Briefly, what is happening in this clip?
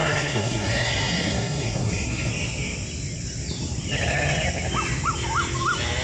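Outdoor ambience: birds chirping and calling on and off over a steady low hum and hiss.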